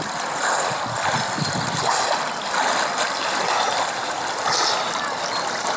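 Water splashing as several swimmers stroke through a river, with irregular splashes every second or two over a steady wash of water noise.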